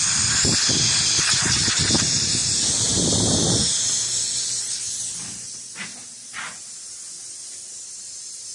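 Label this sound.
tire air leak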